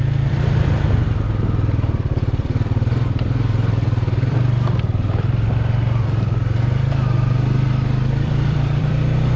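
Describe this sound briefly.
ATV engine running steadily under way, a constant low drone with no pauses, while the machine is ridden over a rough, rocky trail.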